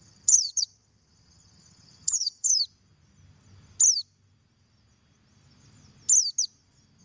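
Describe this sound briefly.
Pleci buxtoni white-eye giving its double call.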